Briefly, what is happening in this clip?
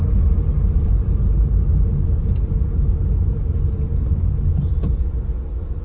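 Steady low road and engine rumble inside a moving car's cabin.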